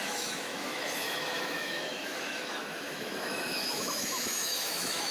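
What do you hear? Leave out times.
Double-stack intermodal train's container well cars rolling past close by: a steady loud rumble of wheels on rail, with short high-pitched wheel squeals coming and going.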